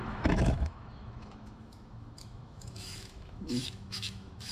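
Hand ratchet wrench clicking in a steady run of sharp clicks, about two to three a second, from about two and a half seconds in, as it threads the bolt that pulls a camber-kit insert together in a strut top mount. A little under half a second in there is one loud thump of handling.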